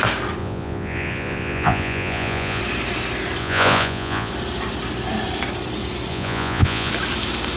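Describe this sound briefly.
Food sizzling as it fries in a small pan with butter, a steady hiss.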